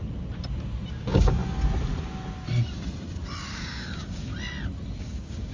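Black-headed gulls calling: a few short, harsh calls about halfway through, with a dull thump near the start.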